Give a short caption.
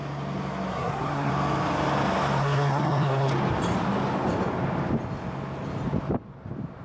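A motor vehicle passes close by on the road.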